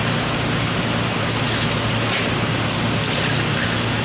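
Water poured from a plastic bucket into a floor drain, splashing and trickling, over a steady rushing noise with a low hum.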